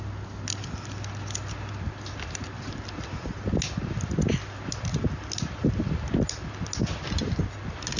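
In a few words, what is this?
Beyblade parts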